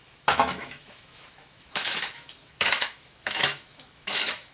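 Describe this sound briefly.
Metal hoe blade striking and scraping stony soil: a series of about nine short, sharp scrapes and clinks at uneven intervals.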